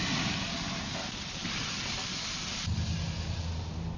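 Steaks sizzling on a hot grill over flaring flames, a steady loud hiss, as tongs turn them. About three seconds in the sizzle stops and a steady low hum remains.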